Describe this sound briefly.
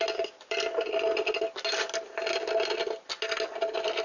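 Screws being driven out of an ATX power supply's sheet-metal cover with a screwdriver.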